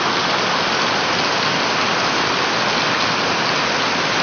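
Heavy rain pouring on a dirt yard, puddles and trees: a steady, even hiss.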